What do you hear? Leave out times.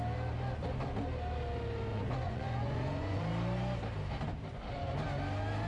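Nissan VR38DETT twin-turbo 3.8-litre V6 in a drift car, heard from inside the stripped cabin as the car gets under way. After a steadier rumble the revs climb and drop again and again through the gears.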